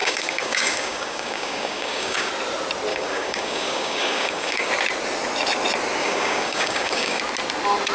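Scattered short clicks and taps in a quiet room, a quick cluster in the first second and then single ones every second or so: handling noise from the hand-held camera as it is moved.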